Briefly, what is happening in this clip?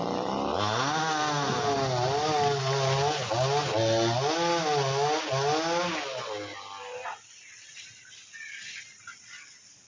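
Chainsaw running as it cuts into a coconut palm trunk, its engine pitch rising and falling repeatedly in two long spells of cutting with a quieter pause between.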